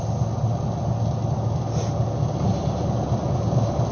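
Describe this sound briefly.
Heavy diesel machinery running steadily with a low rumble.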